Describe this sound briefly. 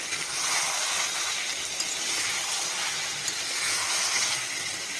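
Chicken curry sizzling in a pan on the stove: a steady frying hiss, with a few faint clicks.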